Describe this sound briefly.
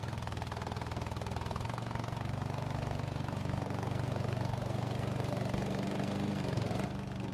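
Small engine of a tracked remote-control lawn mower running steadily as the machine drives over grass.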